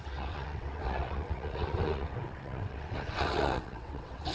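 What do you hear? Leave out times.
Heavy truck's diesel engine running close by.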